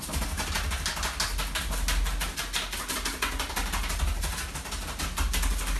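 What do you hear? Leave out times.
Massage by hand on a bare back: the rustle of hands rubbing skin, with a few scattered sharp slaps.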